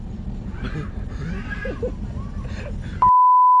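A single censor bleep: one steady high-pitched tone lasting under a second, about three seconds in, with all other sound cut out while it plays. Before it, the rumble of a moving train coach.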